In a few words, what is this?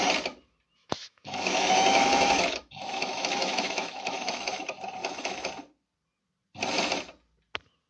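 sewing machine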